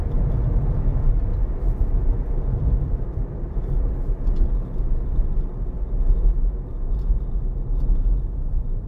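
Steady low road and tyre rumble inside a Tesla Model Y cabin while driving; the car is electric, so there is no engine note. The sound cuts in abruptly just after the start.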